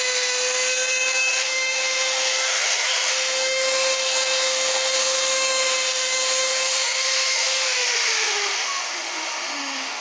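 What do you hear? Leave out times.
Handheld electric rotary tool (die grinder) running at steady high speed with a high-pitched whine, its bit grinding and smoothing the resin of a sculpture's leg.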